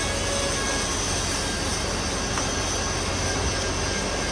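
Steady, loud rushing noise from heavy metal-fabrication work, with a low hum underneath.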